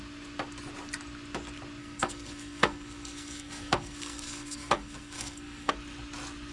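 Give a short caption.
Fillet knife working a flounder fillet away from the skin.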